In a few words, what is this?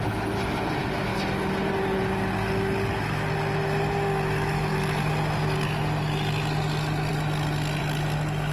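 combine harvester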